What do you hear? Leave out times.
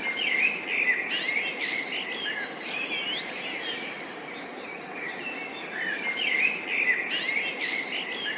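Songbirds chirping and singing together over a steady background hiss.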